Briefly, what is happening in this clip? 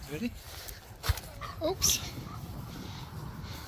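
A husky makes short vocal calls.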